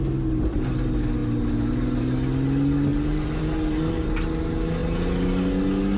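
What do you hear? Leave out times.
Skyline-engined Nissan Patrol running under load on a dirt trail, heard from inside the cabin.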